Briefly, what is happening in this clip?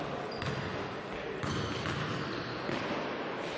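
A basketball bouncing on a hard court floor.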